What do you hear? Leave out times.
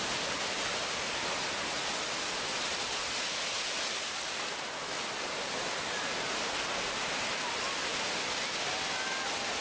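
Ocean surf breaking in the shallows: a dense, steady wash of foaming water.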